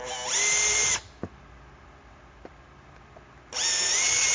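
Cordless drill-driver driving screws back into an LED lighthead housing, in two short runs of about a second each. In each run the motor whine rises as it spins up and then holds steady.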